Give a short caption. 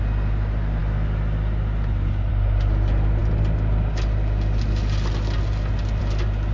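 Tracked loader's engine running steadily while it works a pile of asphalt millings.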